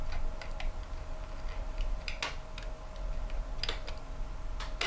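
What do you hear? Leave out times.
X-Acto hobby knife blade scoring a copper trace on a printed circuit board: scattered small ticks and scratches as the blade scrapes through the copper.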